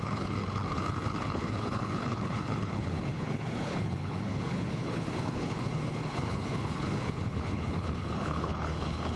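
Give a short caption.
Motorcycle engine running steadily at cruising speed, heard from the rider's own bike, with wind rushing over the camera microphone.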